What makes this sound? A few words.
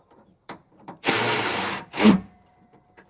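cordless drill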